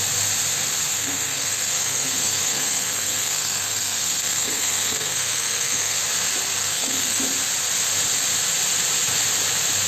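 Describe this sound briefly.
Beef and celery stir-frying in a nonstick pan: a steady sizzle, with small scattered taps and scrapes as a plastic spatula stirs the food.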